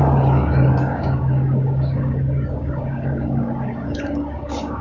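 Steady low machine hum with a few fixed pitches, easing slightly about three and a half seconds in, under close, wet eating noises as meat is picked off grilled chicken by hand. A couple of sharp clicks come near the end.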